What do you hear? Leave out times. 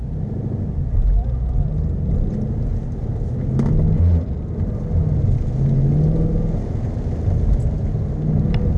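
2015 Ford Mustang GT's 5.0-litre V8 engine being driven hard through an autocross course, its pitch rising and falling as the driver accelerates and lifts off between cones.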